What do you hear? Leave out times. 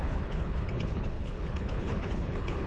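Strong wind buffeting a GoPro 10's microphone on a moving bicycle: a steady low rumble, with road traffic passing.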